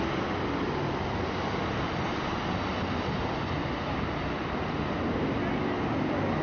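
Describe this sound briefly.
City street traffic noise, with cars and other vehicles running past.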